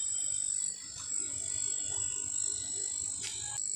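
Steady high-pitched chorus of calling frogs and insects around fish ponds, with a single click about three and a half seconds in.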